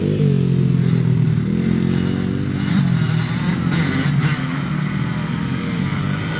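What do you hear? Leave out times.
Motocross dirt bike engine running under way, its note rising and falling as the throttle opens and closes.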